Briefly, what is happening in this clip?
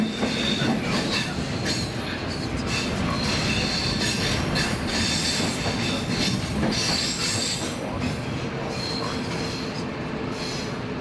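Stockholm Metro C14 train running through a tunnel, heard from inside the car.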